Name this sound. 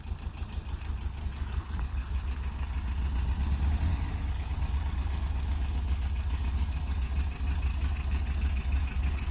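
car engine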